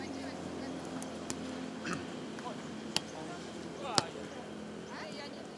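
Three sharp slaps of hands striking a beach volleyball during a rally, about one and a half, three, and four seconds in, the later two the loudest, over faint distant voices.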